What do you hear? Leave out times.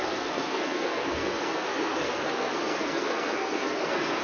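Steady, unbroken rushing noise with little bass.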